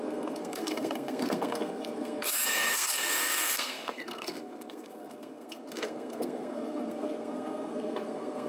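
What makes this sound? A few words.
shop vacuum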